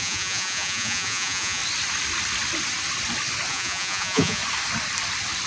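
Steady, even outdoor background hiss, with one faint short sound about four and a half seconds in.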